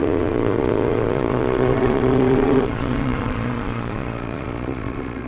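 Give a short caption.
Honda CBR600F's inline four-cylinder engine running through a homemade slip-on muffler, heard close to the exhaust.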